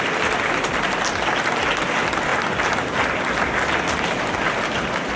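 Spectators applauding, a steady dense clapping that greets the end of the match.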